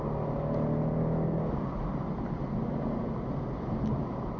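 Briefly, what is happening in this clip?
Ford Mustang GT's V8 engine running under way with road noise, its note rising a few times as it accelerates.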